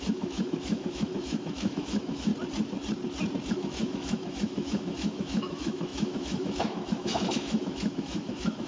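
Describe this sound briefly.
Power forging hammer striking a red-hot steel disc on the anvil in rapid, evenly spaced blows over the machine's steady running drone.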